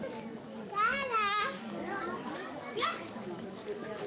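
Crowd chatter with children's voices. A child gives a loud, high, wavering squeal about a second in, and a shorter rising cry near the end.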